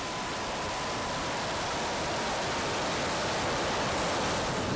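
Steady rush of air and jet noise picked up by a camera mounted on a quarter-scale RC English Electric Lightning model jet in flight, powered by twin JetCat P120 gas turbines: an even hiss that grows slowly louder, with a faint steady whine that fades out about halfway through.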